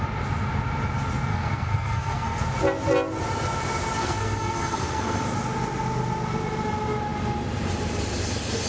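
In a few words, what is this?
freight train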